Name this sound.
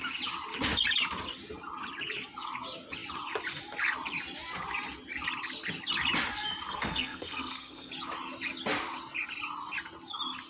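budgerigar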